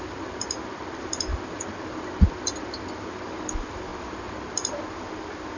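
A few faint, scattered computer mouse clicks over a steady low hiss, with one soft low thump a little before halfway.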